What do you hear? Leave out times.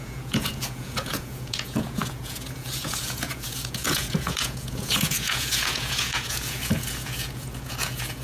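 A square of wrapping paper being folded by hand, its corners brought in to the centre and creased.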